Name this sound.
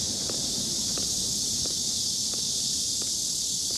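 rain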